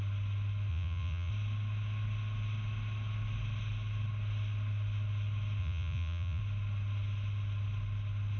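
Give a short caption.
Vehicle engine running steadily at cruising speed, a loud low hum under heavy wind rush on the microphone.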